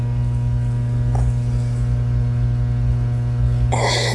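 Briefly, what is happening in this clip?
Steady low electrical mains hum with a constant pitch.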